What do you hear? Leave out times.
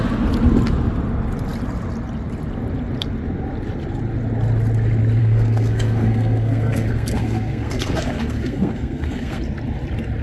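A low, steady engine hum that swells and fades several times, over faint water lapping and small clicks at the shore.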